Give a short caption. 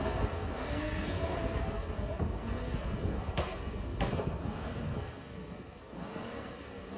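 BMW 2 Series coupe with an M Performance exhaust, its exhaust flap open, revved hard again and again, the engine note climbing and falling with each blip.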